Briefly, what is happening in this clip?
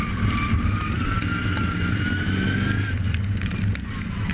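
Racing ride-on lawn mower's engine running hard, picked up close by a camera mounted on the mower, its pitch rising and falling with the throttle.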